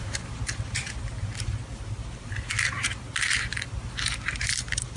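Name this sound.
kitten play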